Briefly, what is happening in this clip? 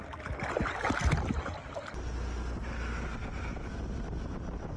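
Sea water splashing and sloshing around a swimmer at the surface.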